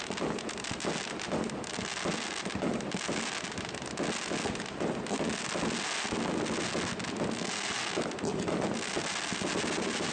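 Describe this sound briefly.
Aerial fireworks going off in a continuous barrage: rapid, overlapping bangs of shells bursting, one after another with no pause.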